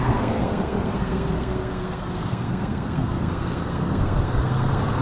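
Riding an e-bike on a wet road: steady rush of wind and tyre hiss with a faint steady hum underneath. An oncoming car approaches and goes past near the end, its sound dropping in pitch.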